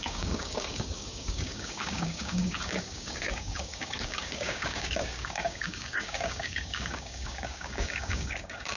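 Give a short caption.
Dogs chewing and crunching turkey necks, the bone cracking in irregular short crunches and clicks.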